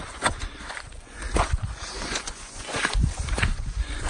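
Footsteps on gravelly, stony ground: about five uneven steps over a low rumble.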